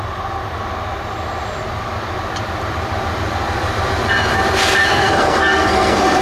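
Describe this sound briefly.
Diesel locomotive of a freight train coming out of a rock tunnel and passing close by: a low engine drone that grows steadily louder.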